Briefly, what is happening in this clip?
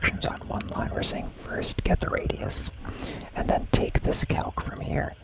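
Whispered speech, with scattered light keyboard clicks as a line of code is typed.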